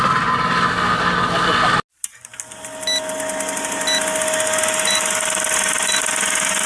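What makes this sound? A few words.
sugarcane press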